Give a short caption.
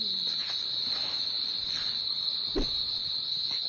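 Steady high-pitched chorus of night insects.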